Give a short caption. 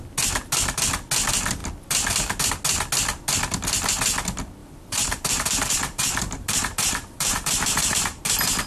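Adler Tippa portable manual typewriter being typed on: rapid clacking of keys and typebars striking, in runs broken by a few short pauses.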